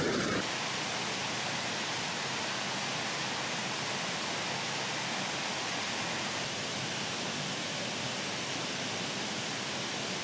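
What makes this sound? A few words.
noise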